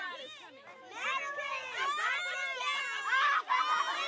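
A crowd of children's voices shouting and talking over one another. The voices are high and overlapping, and they grow louder from about a second in.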